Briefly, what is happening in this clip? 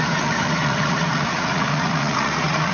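Rice combine harvester's diesel engine running steadily while it cuts and threshes rice. A constant low hum sits under a broad rush of machinery noise, with a faint high whine.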